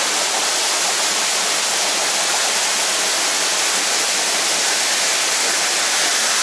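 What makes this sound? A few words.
stream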